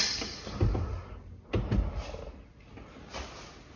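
A sharp metallic clunk as a kitchen oven door is shut, followed by a few soft thumps of footsteps on a tile floor.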